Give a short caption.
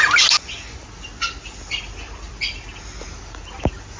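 Rosy-faced lovebirds chirping in short, sharp, shrill calls.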